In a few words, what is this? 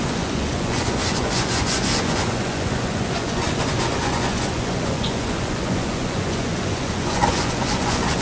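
paintbrush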